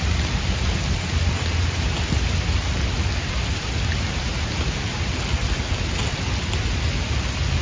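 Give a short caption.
Steady rain falling, with faint scattered drop ticks and a low steady rumble underneath.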